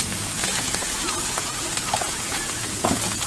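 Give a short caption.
Rice with egg, bean sprouts and scallions sizzling on a flat-top griddle as a steady hiss, with scattered sharp clicks.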